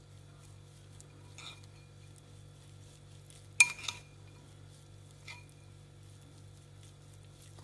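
A metal teaspoon stirring chopped dill and garlic in oil in a ceramic bowl: quiet mixing broken by a few sharp clinks of spoon against the bowl, the loudest about four seconds in and two more near the end, over a faint steady low hum.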